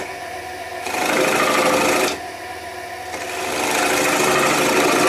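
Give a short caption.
Turning tool cutting into the face of a pine blank spinning on a wood lathe, hollowing a small recess.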